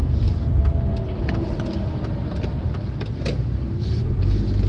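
Low rumble of a car's engine and tyres heard from inside the cabin, growing louder near the end as the car pulls out onto the road.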